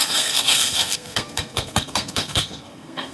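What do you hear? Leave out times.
Quick clicks and taps of kitchen utensils working in a glass mixing bowl.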